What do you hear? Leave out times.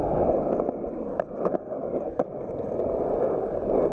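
Skateboard wheels rolling on rough concrete: a steady, loud rolling rumble, broken by a few sharp clicks.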